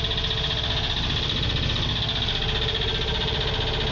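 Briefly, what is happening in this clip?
A yacht's inboard engine running steadily, heard from inside the cabin, with a steady high whine over a low hum.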